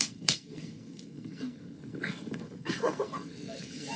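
Hands slapping together in a quick handshake routine: a run of sharp slaps, about three a second, that ends within the first half-second.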